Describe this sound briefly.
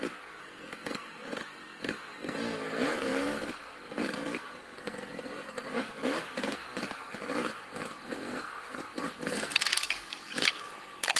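Dirt bike converted to a snowbike with a track kit, its engine revving up and down while riding.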